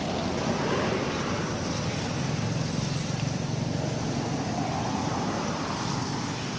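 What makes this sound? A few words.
background noise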